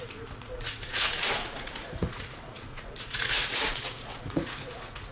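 Foil wrapper of a Panini NBA Hoops trading-card pack crinkling as it is handled and torn open, in two bursts about half a second in and around three and a half seconds in, with a couple of light taps between them.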